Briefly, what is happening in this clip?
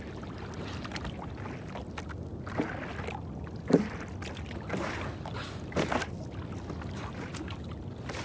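Water lapping against a small boat's hull, with frequent short slaps and splashes over a faint, steady wash.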